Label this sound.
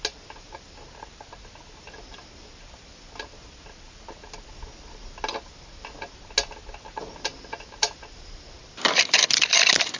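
ratchet wrench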